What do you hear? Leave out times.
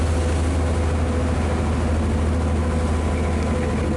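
Steady low drone of a cruise boat's engine heard from on board, with wind and water hiss over it.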